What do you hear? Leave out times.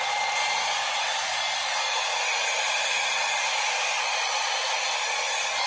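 Handheld electric hair dryer blowing steadily, an even rushing hiss, as it dries a wet cat's fur after a bath.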